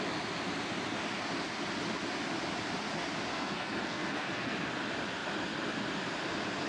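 A waterfall rushing steadily as it plunges into a rock pool.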